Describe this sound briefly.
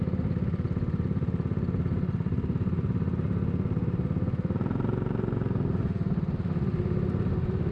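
Racing kart engine running hard and steadily.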